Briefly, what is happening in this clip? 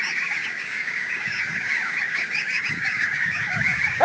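A huge flock of white domestic geese honking and gabbling together in a dense, continuous din. Louder single honks stand out from it now and then, about eight in all, three of them short and in quick succession.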